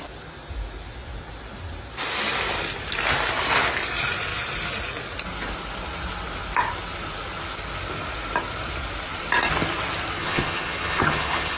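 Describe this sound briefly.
Kitchen knife chopping vegetables on a wooden cutting board.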